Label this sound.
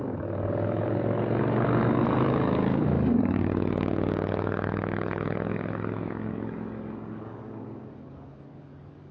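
passing vehicles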